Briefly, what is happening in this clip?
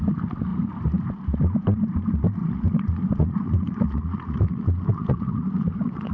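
Underwater noise picked up by a camera held under water.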